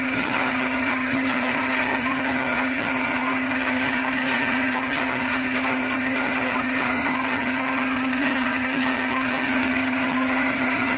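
White hand-held immersion blender running steadily in a bowl, pureeing boiled yautía with beef broth, a continuous motor hum with the blade churning through the thick mash.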